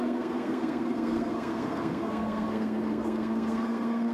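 Narrow-gauge railway coach running along the line: a steady hum over a low rumble, rising a little in pitch about two seconds in.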